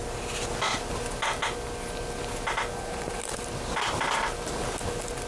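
Light clicks and taps of small plastic robot-kit parts and connector cables handled and set down on a workbench: a scattered handful of short, sharp ticks over a few seconds.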